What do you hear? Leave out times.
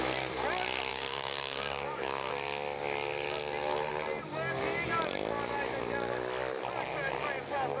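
Speedway motorcycles' 500cc single-cylinder engines racing round the track, their pitch rising and falling again and again as the riders open up on the straights and shut off into the bends.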